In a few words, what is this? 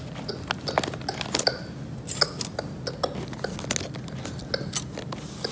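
crunching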